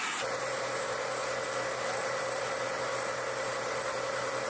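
An engine running steadily at idle: a constant hum with a steady higher drone over it. The sound changes abruptly about half a second in and then holds unchanged.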